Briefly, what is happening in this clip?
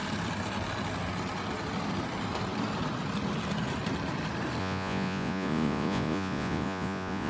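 Model railway diesel locomotive running along the track hauling a rake of grain hopper wagons: a steady motor whir with the rumble and clatter of small wheels on rail joints.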